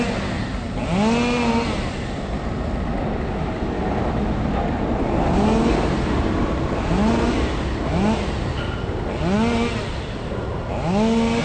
Lisbon, Alvalade, cutting trees
Primary_School, cutting_trees, chainsaw, plane
15 July 2010, 09:13